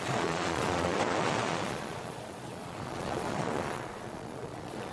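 Ocean waves surging: a rush of surf noise that swells loudest about a second in, then two softer swells.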